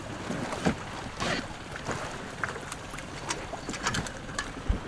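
Small waves lapping and sloshing against an inflatable dinghy and the hull of a wreck, with scattered small knocks and a low thump near the end.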